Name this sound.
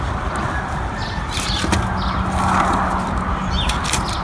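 birds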